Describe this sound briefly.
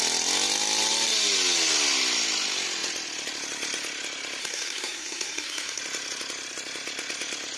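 Mitsubishi T140 two-stroke brush-cutter engine driving a motorised bicycle.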